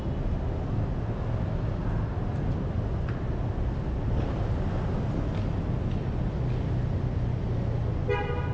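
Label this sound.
whistle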